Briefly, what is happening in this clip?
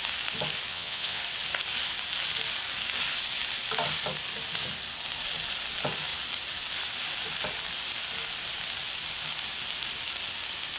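Sweet potato stems and onion sizzling in a nonstick wok as they are stir-fried.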